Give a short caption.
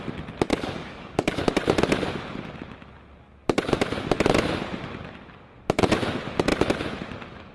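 Grand Slam GS2352GB firework cake firing shot after shot.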